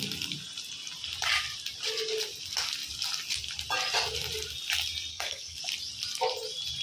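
Steel spoon scraping and knocking against an aluminium kadai as fish roe is stirred and broken up in hot oil with onions and curry leaves, with a faint sizzle underneath. The clicks come irregularly, several times a second.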